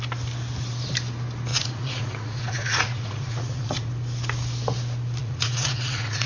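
Pages of a paperback book being turned and smoothed flat by hand: soft, scattered paper rustles over a steady low hum.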